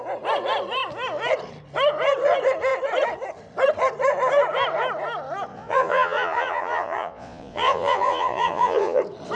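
Street dogs barking fast and aggressively, a warning-off threat display, in runs of about two seconds broken by short pauses.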